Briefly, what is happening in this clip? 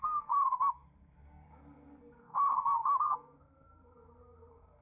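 Zebra dove (perkutut) cooing: repeated phrases of quick, rippling coos with short pauses between them.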